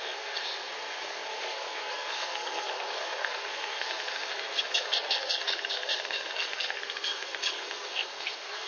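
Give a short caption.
Birds calling: many short, high chirps scattered throughout.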